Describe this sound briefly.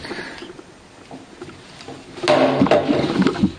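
Hands fitting parts onto the tubular steel frame of a Husky 5000-watt portable generator: irregular clattering and knocking in several bursts.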